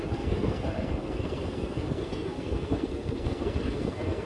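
Passenger train running along the track, a steady rumble heard from inside the carriage at the window.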